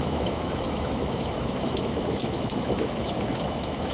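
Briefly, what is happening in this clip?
A thin stream of tap water trickling into a stone basin while a cat licks and laps at the falling water.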